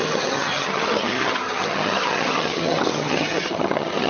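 Off-road racing engines revving loudly, their pitch rising and falling again and again over a dense wash of noise.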